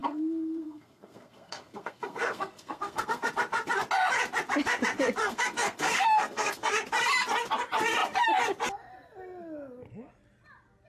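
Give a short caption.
A chicken squawking and clucking rapidly and loudly as a child grabs and holds it: the bird's alarm at being handled.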